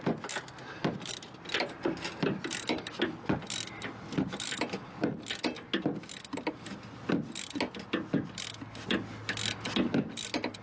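Hand socket ratchet with an extension clicking in quick runs of ticks as it is swung back and forth on a bolt in a van's front suspension, a bolt being turned by hand rather than with an impact tool.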